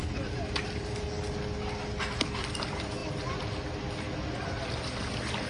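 A steady motor hum with voices in the background and a few sharp clicks.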